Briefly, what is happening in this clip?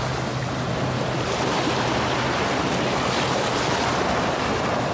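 Ocean surf washing up on a beach.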